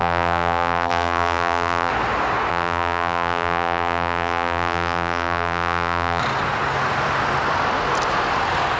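Airbus A380's four jet engines running steadily as the airliner taxis, a constant loud rushing whine with a low hum beneath.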